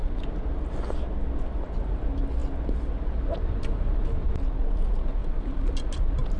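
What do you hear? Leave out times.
A steady low rumble throughout, with small scattered clicks and squelches of chewing and of rice being mixed by hand on a steel plate.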